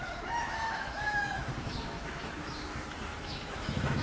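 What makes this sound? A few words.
bird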